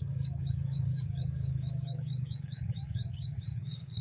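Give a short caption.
Young plain prinia (prenjak sawah) chattering its 'ngeriwik' call.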